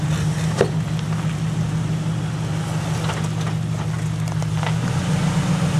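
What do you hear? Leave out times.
Jeep Wrangler engines running at low speed as the Jeeps crawl over rocks, a steady low hum that swells and eases.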